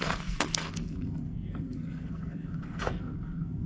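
Footsteps on a gravel and dirt road, faint, irregular steps.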